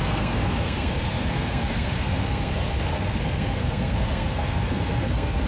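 Steady rush of falling water from Iguazu Falls, an even noise with no let-up.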